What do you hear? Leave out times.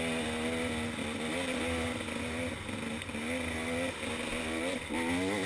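KTM 300 XC two-stroke dirt bike engine under way, its pitch rising and falling as the throttle is opened and rolled off through the gears.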